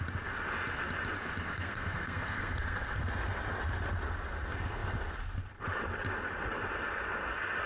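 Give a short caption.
Skis sliding and scraping over groomed snow on a downhill run, with wind rumbling on the action camera's microphone. The scrape drops away briefly several times.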